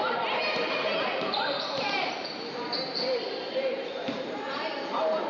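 Voices talking in the background of a large hall with a hard floor, with a few sharp knocks scattered through, the clearest near four and a half seconds in.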